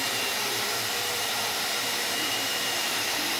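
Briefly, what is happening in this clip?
Electric angle grinder with a diamond polishing pad running steadily, a continuous motor whine and rush, as it polishes the edge of a granite slab.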